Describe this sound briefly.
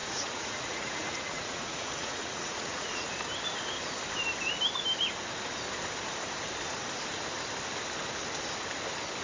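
Steady rushing of a forest stream.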